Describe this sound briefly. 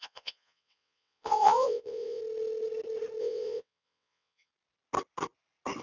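Telephone line sounds: a quick run of sharp clicks.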